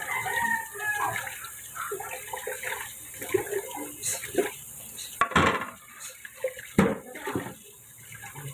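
Dishwashing at a kitchen sink: water running from the tap while dishes and utensils clatter, with a couple of sharper knocks about five and a half and six and a half seconds in.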